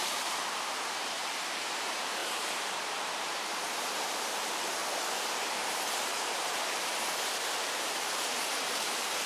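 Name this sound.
water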